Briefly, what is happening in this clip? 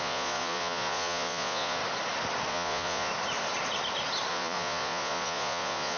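Steady, even hiss of outdoor ambience with faint, scattered high bird chirps.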